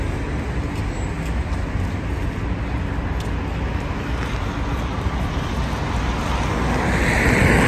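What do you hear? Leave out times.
Outdoor street ambience with a low wind rumble on the microphone.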